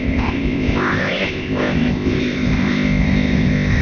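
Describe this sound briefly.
Dirt bike engine at close range from the rider's own bike, revving up and dropping off again and again as it accelerates and backs off through the track's sections.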